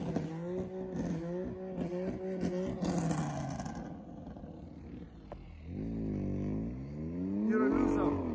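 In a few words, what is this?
car engine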